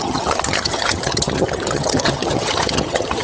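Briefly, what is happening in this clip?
Plastic bubble wrap and a plastic bag crinkling and rustling as hands pull the package open, with many sharp little crackles.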